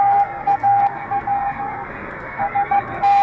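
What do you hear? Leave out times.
Morse code (CW) received by a software-defined radio on the 20-metre band.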